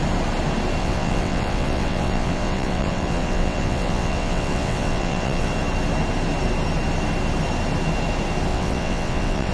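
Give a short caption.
Distant Boeing 747-400 jet engines at takeoff power: a steady rushing noise carried across the airfield that slowly fades as the airliner rolls away and climbs out.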